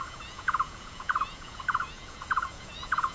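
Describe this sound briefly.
Green-billed malkoha at its nest.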